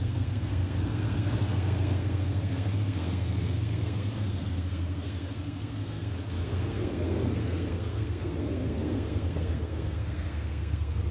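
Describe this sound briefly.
Hitachi diesel-electric locomotive 4519 passing at a level crossing, its engine giving a deep, steady drone.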